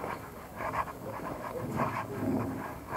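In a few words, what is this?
footsteps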